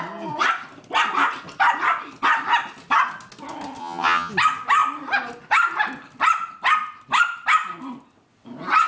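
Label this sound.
dog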